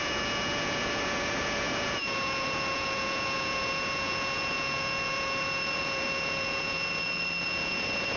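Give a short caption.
F-4 Phantom jet noise and rushing airflow at a tail-mounted camera in flight: a loud, steady roar with a whine on top.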